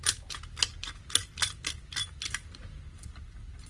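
Screwdriver tightening the terminal screws of a plug: a run of sharp clicks, about three to four a second, that thin out into a few faint ticks after about two and a half seconds.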